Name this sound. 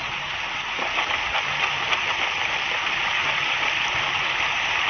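water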